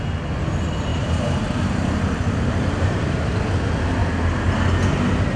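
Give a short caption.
Steady city road traffic noise: a continuous low hum of vehicles with no distinct events.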